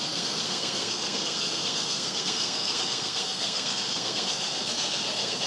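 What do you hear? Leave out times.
HO-scale model train running along the layout track: a steady, even whirring hiss with no break.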